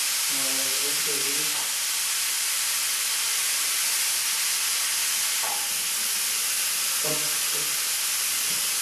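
Six aluminium pressure cookers on gas burners venting steam at pressure: a steady, loud hiss.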